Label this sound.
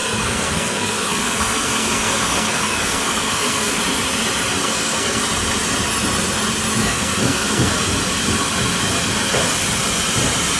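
steam locomotive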